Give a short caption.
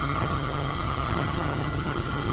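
Beta RR50's 50cc two-stroke engine at high revs under hard acceleration, its rev limiter disconnected.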